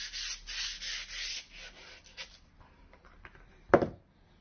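Sandpaper rubbed back and forth by hand along a burnt, oiled hickory axe handle, a few quick hissing strokes over the first two and a half seconds, sanding to fluff up the grain between coats of oil. About four seconds in, one sharp knock as the handle is set down on the bench.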